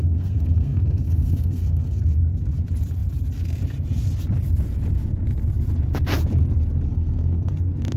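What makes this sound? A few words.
car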